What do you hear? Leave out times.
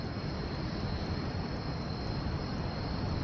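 Steady night-time outdoor ambience: a constant low rumble like distant traffic under a steady high-pitched hum.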